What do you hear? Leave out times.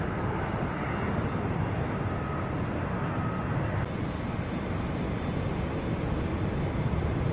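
Outdoor airport ambience: a steady rush of distant aircraft noise.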